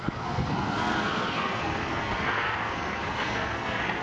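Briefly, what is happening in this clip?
Amtrak Acela Express high-speed electric trainset passing close by.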